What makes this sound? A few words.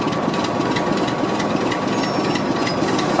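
locomotive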